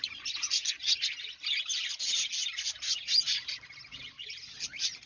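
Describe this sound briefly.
Budgerigars chirping and squawking in a dense, rapid, continuous chatter.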